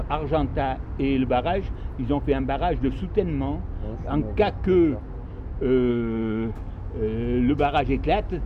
Lyon, Quai Raoul Carrie
On a dock near the Saone River, an old man telling how he came to Lyon.
France, 6 July 2011, 18:19